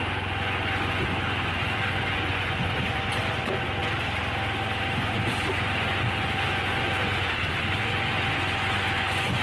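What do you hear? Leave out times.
An engine running steadily, with scattered sharp knocks over it.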